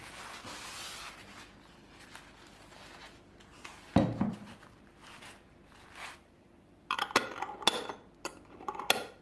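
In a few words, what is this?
glass jar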